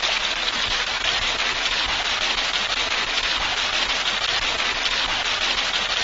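Steady crackling hiss of an old film soundtrack, dense with tiny clicks, beginning a moment in under a film-leader countdown.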